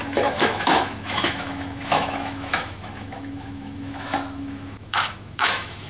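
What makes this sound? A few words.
pen scribbling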